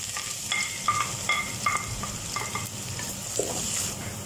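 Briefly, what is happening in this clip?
Chopped garlic sizzling as it hits hot oil in an aluminium pot.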